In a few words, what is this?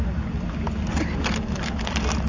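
wind noise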